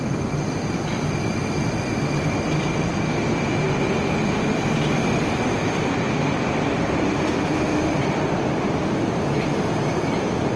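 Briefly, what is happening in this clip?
An Oka 81-760/761 Moscow metro train pulling out of the station.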